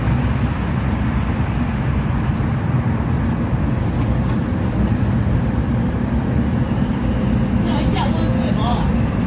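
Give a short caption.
A steady low rumble.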